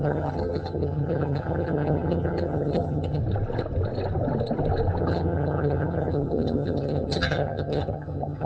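Continuous underwater rushing and gurgling of a diver's exhaust air bubbles, with scattered light clicks and one sharp click about three-quarters of the way through.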